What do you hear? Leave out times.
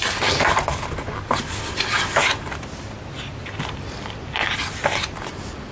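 Paper pages of a softcover album booklet being opened and turned by hand, rustling and sliding in several short bursts.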